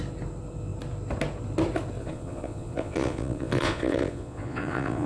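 A series of sharp clicks and knocks at irregular intervals, as of hard objects being handled or set down, with the loudest few between about three and four and a half seconds in.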